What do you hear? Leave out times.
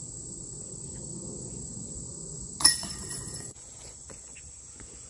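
Steady high-pitched chorus of insects buzzing without a break.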